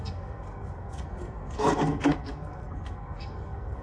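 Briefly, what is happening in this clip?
Scattered knocks and clicks of plastic children's toys being handled, a playhouse door and a ride-on toy car, over a low wind rumble on the microphone.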